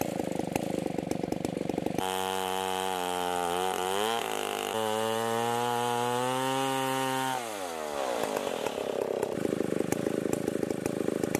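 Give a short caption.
137 cc Stihl 090 chainsaw mounted in a Granberg Alaskan mill, running at high revs.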